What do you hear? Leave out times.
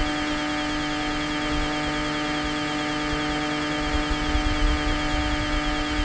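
Steady electrical hum made of several fixed tones, the strongest a low drone.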